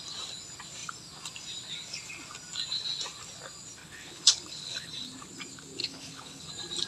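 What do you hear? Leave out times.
Close-up eating sounds of a person chewing and picking apart fried smashed pigeon with her fingers: wet mouth and finger sounds, with sharp clicks and snaps now and then as the small bones and crisp skin are bitten and pulled.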